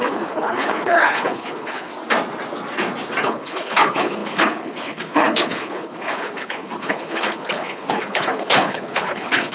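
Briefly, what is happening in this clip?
Irregular footsteps and sharp knocks on a submarine's metal deck and fittings, with low murmured voices underneath.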